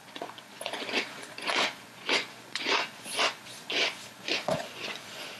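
Close-up chewing of a crispy cornmeal-breaded fried chicken tender, crunching at about two chews a second. A single sharp click comes near the end.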